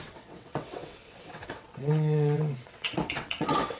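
A cardboard product box being handled and opened, with light scraping and a click, then a few sharp taps near the end. About halfway through, a man hums a short, steady "mmm".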